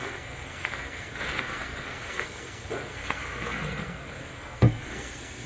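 Liquid sealer pouring from a plastic gallon jug through a funnel into a plastic pump-sprayer tank, a steady splashing pour, with one sharp thump about four and a half seconds in.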